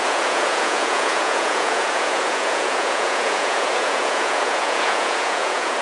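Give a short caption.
Ocean surf breaking on the shore.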